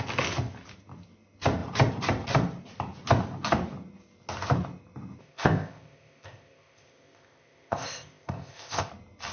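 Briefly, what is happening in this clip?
Kitchen knife chopping an onion on a wooden cutting board.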